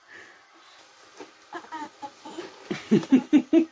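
A person's voice: a quick run of short vocal pulses, about five a second, starting about three seconds in, after a mostly quiet start with a few faint small sounds.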